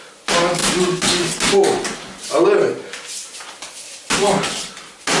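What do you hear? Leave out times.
Gloved punches landing on a heavy punching bag in short combinations of one to four strikes, each a sharp thud, with a man's voice counting along between the groups.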